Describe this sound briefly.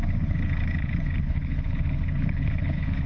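Harley-Davidson Road Glide Custom's V-twin engine running while riding, heard close from a bike-mounted camera with wind rushing past; the engine note steps up and down a few times as the rider changes speed.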